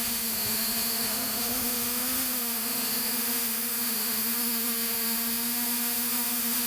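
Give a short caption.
Multirotor drone's propellers and motors giving a steady, high-pitched hum.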